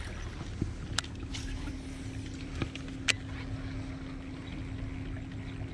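Steady hum of a bass boat's electric trolling motor, starting about half a second in, with a few sharp clicks from a baitcasting rod and reel being cast and handled.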